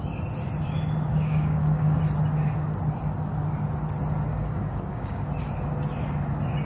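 A bird chirping over and over, with short high chirps about once a second, over a steady low hum.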